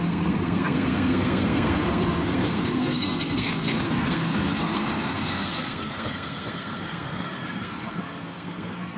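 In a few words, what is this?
train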